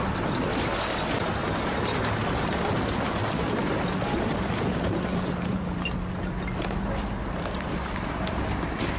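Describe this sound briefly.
Heavy machinery working a rubbish landfill: a dense engine rumble with scattered clanks and rattles of refuse.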